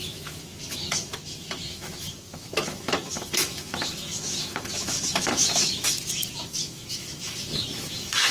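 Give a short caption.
Phillips screwdriver backing screws out of the sheet-metal formatter-board cage of an HP LaserJet 1300 printer: scattered small metallic clicks, taps and scrapes, with quieter stretches between.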